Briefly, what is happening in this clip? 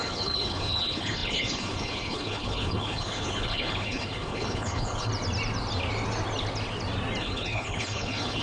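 Small birds chirping and twittering throughout over a steady low hum.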